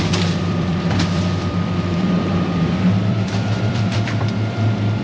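Outboard motors running steadily with the boat underway, with a faint whine that rises slightly early on. A few sharp knocks from fish being handled on the deck.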